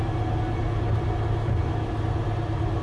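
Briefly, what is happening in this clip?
Steady low rumble and hum of a Nightjet sleeper train running, heard from inside the cabin.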